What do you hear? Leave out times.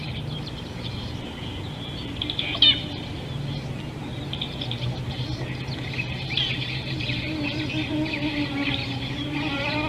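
Birds calling and chirping.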